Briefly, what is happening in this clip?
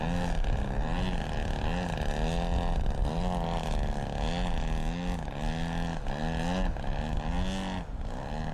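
Radio-controlled aerobatic plane's motor and propeller in a prop-hang hover.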